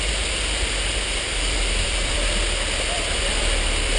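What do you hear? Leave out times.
Wind buffeting the microphone.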